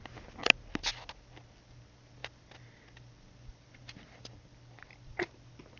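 Domestic cat biting and chewing a fly close to the microphone: a few short sharp clicks and crunches, the loudest about half a second in, then a handful of faint scattered clicks.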